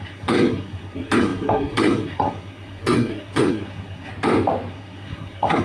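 About seven short, sharp taps at irregular intervals, roughly one a second: a fingertip tapping the glass of an interactive touchscreen display.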